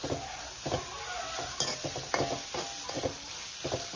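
A spoon scraping repeatedly around a large metal kadai as shallots and green chillies are stirred, about two to three strokes a second. Under it is a steady sizzle of them frying gently in oil on a low flame.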